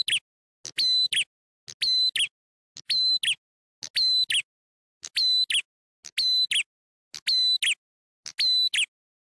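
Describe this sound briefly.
Looped lure recording of a prenjak (ciblek klawu) call.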